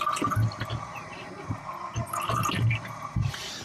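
Fresh water from a Katadyn PowerSurvivor 40E watermaker's thin product hose falling into a plastic jug in faint, irregular drips and little trickles.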